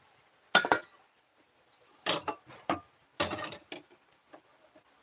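Cookware clattering on a gas stove: two sharp metal knocks about a second in, then two longer runs of clinking and knocking as pans are handled.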